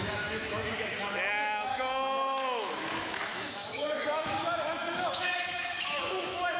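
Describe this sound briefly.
A basketball being dribbled on a hardwood gym floor, with players' voices echoing through the large hall.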